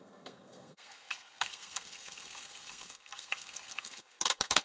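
Handling noise close to the microphone: scattered soft clicks, then a quick run of sharp knocks near the end as a hand moves over the camera by the stove.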